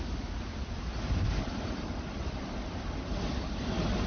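Heavy rain pouring down in a storm with gusting wind, the gusts buffeting the microphone. The wind swells about one and a half seconds in and again near the end.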